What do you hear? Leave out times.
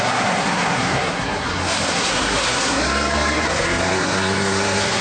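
Off-road truck's diesel engine working hard over terrain.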